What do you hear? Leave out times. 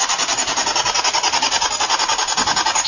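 Spirit box sweeping through radio stations: a steady hiss of radio static chopped into fast, even pulses.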